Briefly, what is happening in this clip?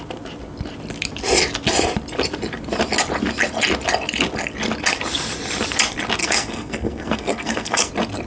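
Close-miked chewing of boiled webfoot octopus.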